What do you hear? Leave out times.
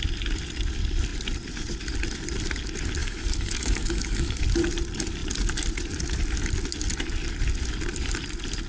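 Wind rumbling on the microphone and rolling noise from a mountain bike being ridden along a trail.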